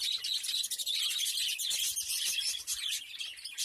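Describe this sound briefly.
A flock of budgerigars chattering and chirping continuously, a busy, high-pitched warble.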